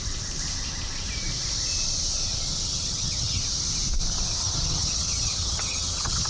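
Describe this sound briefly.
Chorus of 17-year periodical cicadas (Brood X) massed in the trees.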